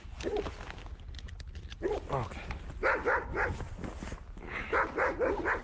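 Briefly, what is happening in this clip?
A dog barking in runs of short barks.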